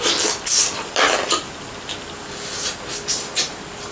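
Close mouth sounds of eating Dungeness crab meat: a string of short wet smacks and sucks, the loudest about a second in, then lighter clicks of the lips and tongue.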